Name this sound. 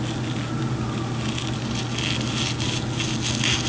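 scissors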